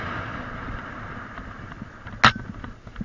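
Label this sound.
movement noise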